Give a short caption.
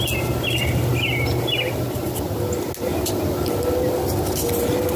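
Outdoor ambience.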